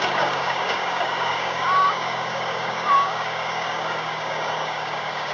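Miniature railway train running: the locomotive's steady low engine hum under a constant rolling rattle of wheels on rail. The hum stops near the end as the train comes to a halt. Two brief chirps sound partway through.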